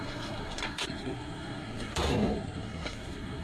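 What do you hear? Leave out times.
Cargo van's rear load doors being shut.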